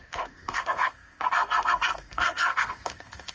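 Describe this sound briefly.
Fingernails scratching and tapping on embossed, foil-printed makeup packaging.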